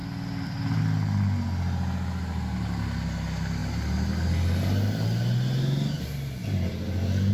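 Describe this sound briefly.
Volvo FH12 truck's 12-litre six-cylinder diesel working at full load on a hill pull with a 20-tonne load.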